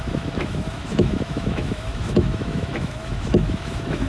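Car windscreen wiper sweeping in heavy rain, with a thump at each stroke about every 1.2 seconds, four times, and a steady thin hum between them. Under it runs the low rumble of the car.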